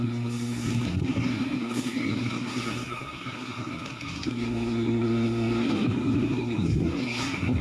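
Rice combine harvester engine running steadily, a hum of several tones. It dips about three and a half seconds in and swells back up. A few low thumps come near the end.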